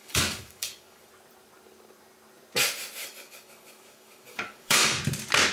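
A large kitchen knife chopping through an apple and knocking onto a plastic cutting board: six sharp chops, the loudest about two-thirds of the way through.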